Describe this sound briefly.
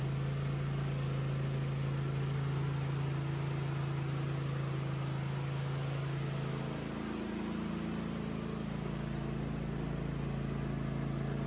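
A few clunks and knocks.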